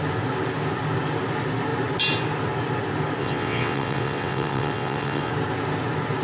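A fork and spoon tossing noodles in a non-stick pot, with one sharp clink of metal on the pot about two seconds in and a couple of lighter clicks around it, over a steady electrical hum.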